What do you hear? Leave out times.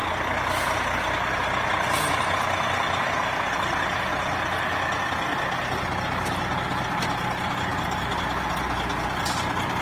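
Fire engine's diesel engine running as the truck pulls out and drives away, growing gradually louder.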